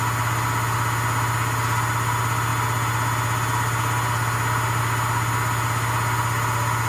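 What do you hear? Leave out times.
Samsung front-loading washing machine in its spin cycle, the drum turning at a steady speed with a steady low hum from the motor and drum.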